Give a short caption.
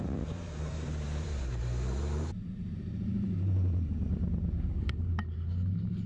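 Off-road 4x4 truck's engine revving up and down as it claws through deep mud, with a hiss over the top.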